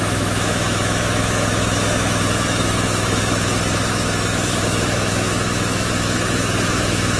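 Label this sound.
sawmill engine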